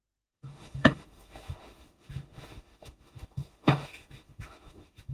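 Thin wooden rolling pin (oklava) rolling out a sheet of dough on a tabletop: soft rubbing and light clicks, with two sharp wooden knocks, about half a second in and again about three and a half seconds in. It starts after a short silence.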